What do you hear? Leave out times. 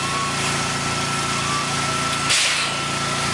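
A narrow-gauge steam locomotive standing at rest.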